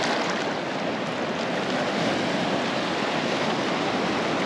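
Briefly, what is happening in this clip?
Sea waves washing over shoreline rocks, a steady rushing that grows gradually louder.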